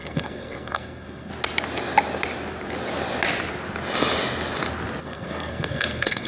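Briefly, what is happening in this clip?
Pliers and a metal hose clamp being worked onto a rubber air hose: scattered faint metallic clicks.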